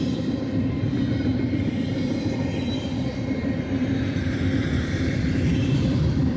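BNSF double-stack intermodal freight train rolling past, its steel wheels running on the rails in a continuous rumble with a steady low hum through it.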